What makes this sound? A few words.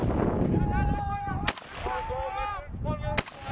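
gunshot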